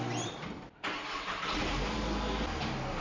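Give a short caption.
Volkswagen Golf MK4's engine being started.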